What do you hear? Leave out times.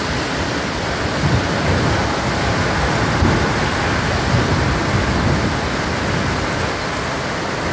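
Continuous storm ambience over a city: a steady wash of rain and wind.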